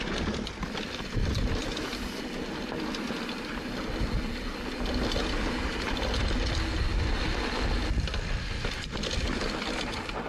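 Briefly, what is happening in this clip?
Mountain bike rolling fast over a dirt singletrack: a heavy low rumble of tyres and wind on the camera microphone, with frequent short rattles and clicks from the bike over rough ground.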